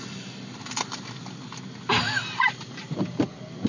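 Steady low noise inside a car, with a short, high-pitched muffled vocal sound from the groggy passenger a little after two seconds in, and a few faint clicks.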